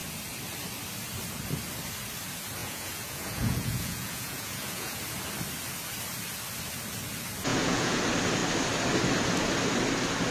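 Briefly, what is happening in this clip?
Heavy thunderstorm rain and wind in three stretches that cut abruptly from one to the next, each louder than the last.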